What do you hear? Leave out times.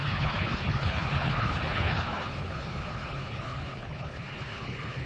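Twin jet engines of a Boeing 757 freighter landing and rolling out: a steady whine.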